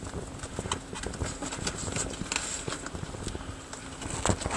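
Irregular light scratching and tapping of a juvenile Bosc monitor's claws on cork bark and loose substrate as it moves, with a sharp, louder knock about four seconds in.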